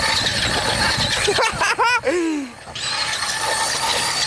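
Small electric RC truggy driving fast: a high motor whine over the rattle of its tyres on brick paving. About two seconds in a person gives a short yelp that falls in pitch. Near the end the motor holds a steadier high whine as the car runs over metal tread plate.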